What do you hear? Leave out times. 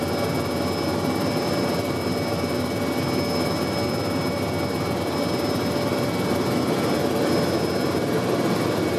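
Enstrom 480B helicopter's turboshaft engine and rotor, heard from inside the cabin, running steadily through takeoff and climb-out, with a constant high whine over a low drone.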